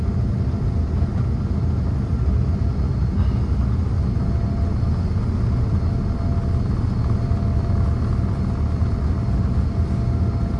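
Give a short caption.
Boeing 787 jet engines running, heard from inside the cabin by the wing.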